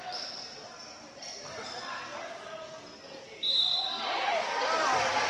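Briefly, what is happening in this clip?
Basketball being dribbled on a hardwood gym floor, with sneaker squeaks and spectators talking, echoing in the hall.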